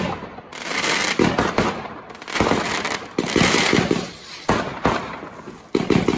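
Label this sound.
fireworks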